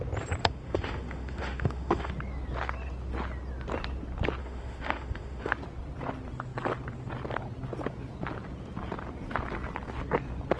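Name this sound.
footsteps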